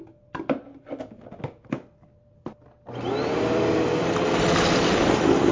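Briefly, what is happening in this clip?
Scattered clicks and short rattles of debris being tipped onto carpet.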